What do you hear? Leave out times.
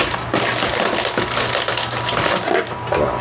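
Cardboard shipping box being wrestled open by hand: a rapid, irregular string of sharp crackles and creaks as the flaps and an inner cardboard insert are bent and torn, with rustling of the plastic air-pillow packing.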